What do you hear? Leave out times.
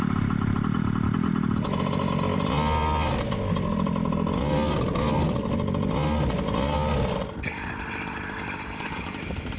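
Small two-stroke gasoline engine of a large-scale RC monster truck running and revving up and down, heard from a camera mounted on the truck.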